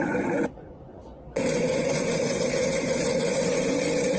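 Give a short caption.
Car show ambience played back through a tablet's small speaker: vehicle engines running amid outdoor background noise.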